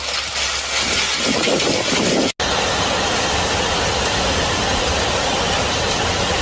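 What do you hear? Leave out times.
Hail and rain pouring down in a dense, steady hiss.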